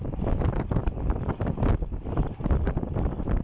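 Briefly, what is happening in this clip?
Loud wind buffeting the microphone of a bicycle-mounted camera at a road-riding speed of about 35 km/h, gusting unevenly throughout.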